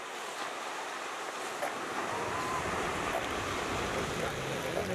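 Steady wash of ocean surf with wind noise, and a low rumble building from about two seconds in.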